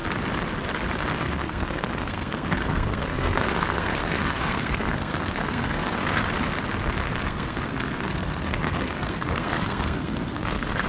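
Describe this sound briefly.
Steady rain falling, an even dense hiss of drops that barely changes in level.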